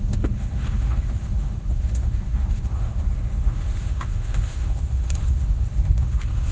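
A steady, low, fluctuating rumble with scattered small clicks and rustles, like hands moving things and dry leaves close by.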